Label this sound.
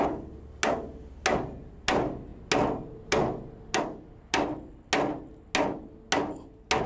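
hammer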